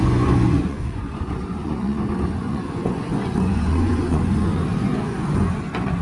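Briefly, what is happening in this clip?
JCB backhoe loader's diesel engine working under load as the front loader bucket pushes loose soil and rocks.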